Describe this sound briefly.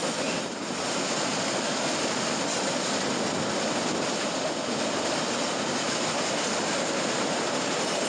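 Loaded iron-ore hopper wagons rolling past close by.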